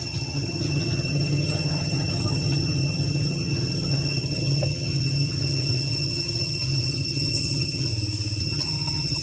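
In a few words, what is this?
engine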